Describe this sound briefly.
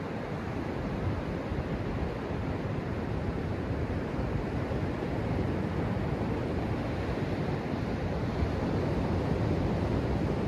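Ocean surf.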